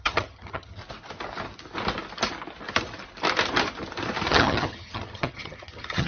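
White paper carrier bag rustling and crinkling in irregular bursts as hands rummage inside it, with a short low thump about six seconds in.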